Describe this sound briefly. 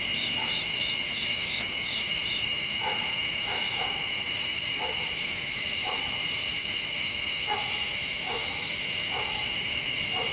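Night chorus of insects such as crickets, several steady high-pitched trills layered together.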